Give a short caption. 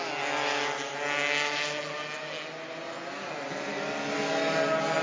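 Several Suzuki AX100 two-stroke single-cylinder race motorcycles revving as they pass. The engine pitch rises and falls repeatedly with throttle and gear changes.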